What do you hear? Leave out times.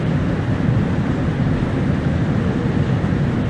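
Steady, even background noise with a low rumble and hiss above it, unchanging throughout and with no voice over it.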